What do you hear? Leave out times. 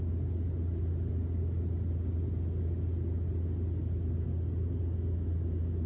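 Aircraft engine drone heard from inside the passenger cabin in flight.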